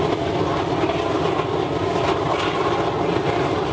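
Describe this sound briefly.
300 kW waste-oil burner firing into a furnace, a steady, loud, unbroken noise with no change in level.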